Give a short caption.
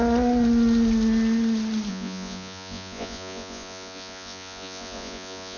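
Steady heavy rain.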